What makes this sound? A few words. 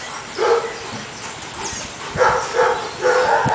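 dog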